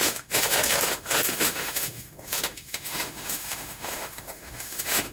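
Shower steamer advent calendar packaging crinkling and rustling as it is handled and opened. The crackling is irregular and busiest in the first couple of seconds, then softer.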